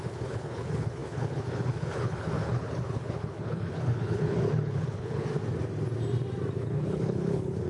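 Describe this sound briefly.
Street traffic: motorcycles and cars passing close by, their engines running steadily.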